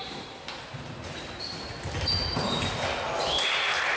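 Volleyball rally in an echoing sports hall: the ball struck a few times and sneakers squeaking on the gym floor. About three seconds in, shouting and cheering rise and grow louder as the point ends.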